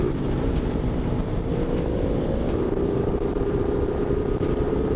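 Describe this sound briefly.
Suzuki Raider 150 Fi single-cylinder motorcycle engine running on the road, heard with heavy wind rush over the microphone.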